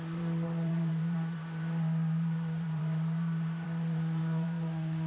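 Handheld power sander running steadily against a plywood desk top: a constant motor hum with a gritty hiss over it, the loudness swelling and dipping slightly as it is worked across the board.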